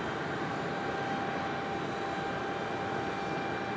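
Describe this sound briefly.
Steady aircraft turbine whine on an airport apron.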